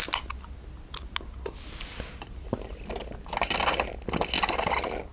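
A few sharp plastic clicks as the cap of a small plastic juice bottle is worked open, then sipping and swallowing from the bottle in two stretches starting about three and a half seconds in.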